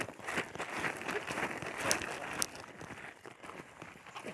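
Footsteps crunching and rustling through dry leaf litter: an irregular crackling patter, with two sharper snaps about halfway through.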